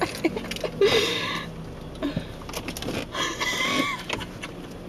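Hard, breathless laughter with high squeals: people laughing so much they can barely speak.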